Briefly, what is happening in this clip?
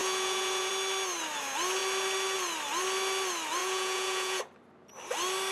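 Cordless drill with a small twist bit drilling into a printed circuit board.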